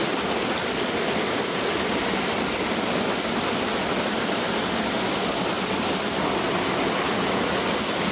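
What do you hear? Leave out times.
A loud, steady rush of water with no breaks or strokes.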